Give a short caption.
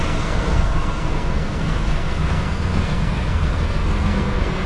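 Heavy lorry's diesel engine running at low speed, heard from inside the cab as a steady low rumble while the truck creeps forward.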